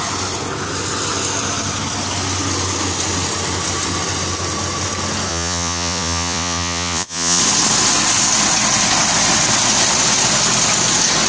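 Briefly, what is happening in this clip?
Belt-driven threshing machine and its engine running steadily while threshing mung bean plants, a continuous mechanical drone with a hiss of threshed material.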